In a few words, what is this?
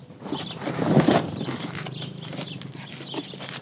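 bird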